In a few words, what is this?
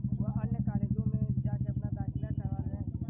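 motorcycle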